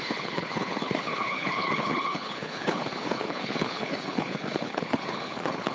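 Tinny soundtrack from a tablet's small speaker: dense, steady crackling with a faint wavering whine in the first half that fades about halfway through.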